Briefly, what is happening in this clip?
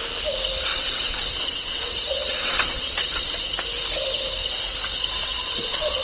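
A steady, high insect chorus in tropical forest.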